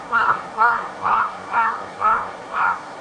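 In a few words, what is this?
bird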